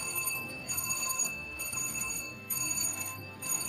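VGT Mr. Money Bags slot machine's jackpot alarm ringing steadily, a high ringing that breaks off briefly about once a second. It signals a hand-pay jackpot that locks the machine until an attendant comes to validate it.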